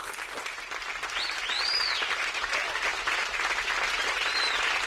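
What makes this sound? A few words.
audience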